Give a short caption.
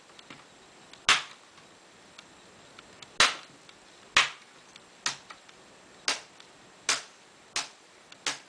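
Plastic snap clips of a Dell Inspiron 15 5547's screen bezel popping loose one after another as the bezel is pried off around its edge.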